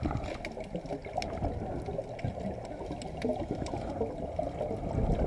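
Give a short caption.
Underwater sound heard through a GoPro's waterproof housing.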